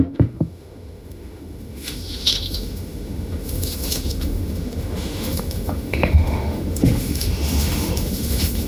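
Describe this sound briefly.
Close-miked eating of mutton curry with rice: chewing, biting and wet mouth sounds, with the squish of fingers mixing rice and gravy on the plate. A few sharper clicks stand out.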